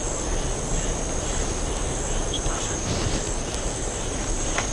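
Insects buzzing in a steady, high chorus that pulses slightly, over faint outdoor background noise.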